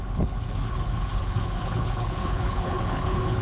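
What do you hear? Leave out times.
Freight train of covered hopper cars rolling across a steel truss railroad bridge.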